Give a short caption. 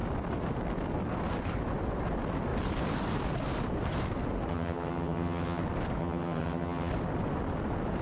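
Steady wind rush buffeting the microphone of a Kawasaki KLR650 motorcycle under way, with the bike's single-cylinder engine running underneath.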